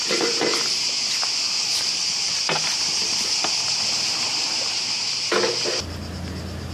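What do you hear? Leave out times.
Cicadas buzzing steadily on a high pitch.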